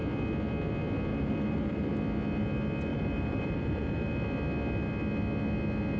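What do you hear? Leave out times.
Jet engines of an Airbus A320-214 (CFM56) heard inside the cabin.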